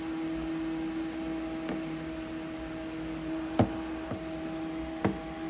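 Small plastic toy figurine being handled and set down on a plastic tabletop, giving two sharp knocks about a second and a half apart and a few fainter ticks, over a steady low hum.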